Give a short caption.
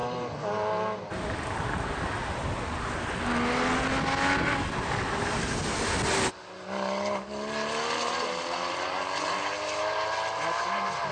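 Racing car engines in a slalom, one car after another, revving up and dropping back as they accelerate, brake and change gear between the cones.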